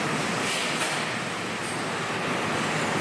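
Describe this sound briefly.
Automatic high-pressure bottle washing machine running: a loud, steady mechanical din from its pump and conveyor.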